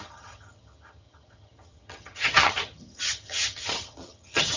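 A sheet of paper being pressed and creased flat by hand on a wooden table: a few short rustling, rubbing strokes starting about two seconds in.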